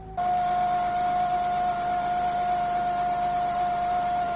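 Acura TSX's 3.5-litre J35 V6 idling, heard close up in the engine bay, with a steady high-pitched whine over it; it sets in suddenly about half a second in. The battery reads 11.7 V with the engine running: the alternator, which had been whining, has failed and is not charging.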